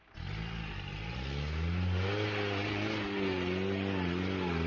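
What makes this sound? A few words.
SUV engine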